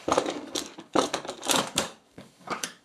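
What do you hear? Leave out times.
Plastic clatter as the top cover of a DeWalt DW735 thickness planer is set back in place and fastened.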